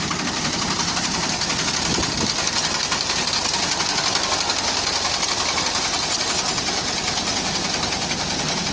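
Fiat tractor engine running under load while a six-foot tractor-driven wheat reaper's cutter bar clatters steadily and fast as it cuts standing wheat.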